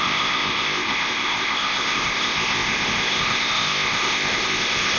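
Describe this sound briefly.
Large high-power centrifugal blower fan running and blowing air, slowly speeding up as its PWM speed controller is turned up: a steady rush of air with a faint motor whine that rises slightly in pitch, growing gradually louder.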